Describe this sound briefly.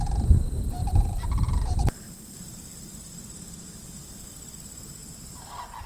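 A flock of sandhill cranes calling, many overlapping calls repeating throughout.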